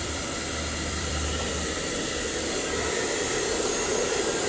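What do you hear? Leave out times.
Handheld hair dryer running steadily as it dries a husky's coat: an unbroken rush of air.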